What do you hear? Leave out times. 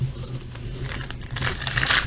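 Foil trading-card pack wrapper being crinkled and torn open by hand.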